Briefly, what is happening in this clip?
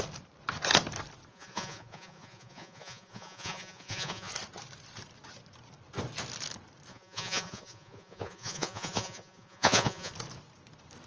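Foil wrappers of 2024 Topps Chrome baseball card packs being torn open and crinkled by hand, in irregular short rips that come in clusters.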